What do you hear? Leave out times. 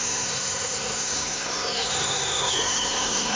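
Police siren wailing faintly, its pitch rising and falling slowly, over a steady hum.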